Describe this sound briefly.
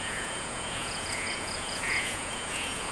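Chorus of crickets and other insects, with frogs calling.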